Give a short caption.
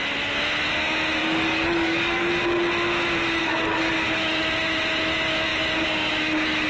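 Sport motorcycle engine running hard at race pace, heard from an onboard camera.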